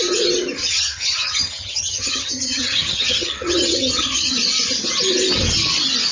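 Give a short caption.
A flock of caged Fischer's and masked lovebirds chattering, a dense run of shrill twittering.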